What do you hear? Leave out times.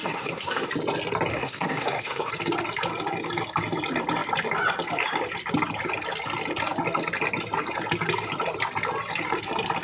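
Water sloshing and splashing in steel bowls as hands rinse and rub a batch of small whole fish.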